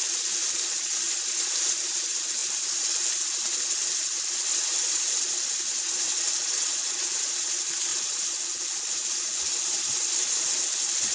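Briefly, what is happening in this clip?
Onions sizzling as they sauté in hot oil in a pan, a steady hiss throughout.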